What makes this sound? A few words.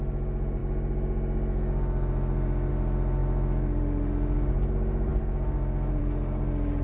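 excavator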